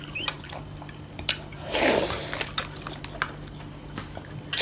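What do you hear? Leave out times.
Close-up eating sounds: wet mouth smacks and chewing clicks.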